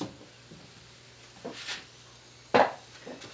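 Light handling knocks of a hose-fed steam needle being worked into an acoustic guitar's neck joint, with one sharper brief noise about two and a half seconds in.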